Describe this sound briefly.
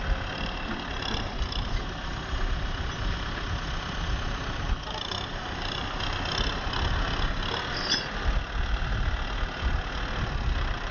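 Diesel farm tractor engines running under load as the tractors work and struggle in wet, sticky mud.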